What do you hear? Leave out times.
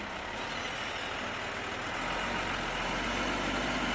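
New Holland TM120 tractor's diesel engine running steadily under load, pulling a Kuhn MultiMaster reversible plough through the soil.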